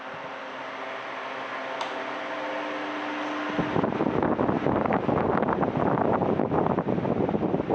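Electric pedestal fan running: a few clicks at the start, then a steady motor hum that slowly grows louder. About halfway through, its air stream starts buffeting the microphone with a rough, rumbling rush.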